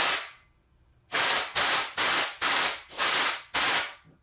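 Compressed-air blow gun pressed into the end of an engine push rod, firing short blasts of air through it to clear out liquid and debris. One blast comes right at the start, then six quick blasts about two a second; each hiss starts sharply and fades.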